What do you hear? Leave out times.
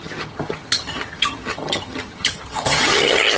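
Crunchy bites and chewing of watermelon eaten close to the rind, in about six crunching spells with small wet mouth clicks between them.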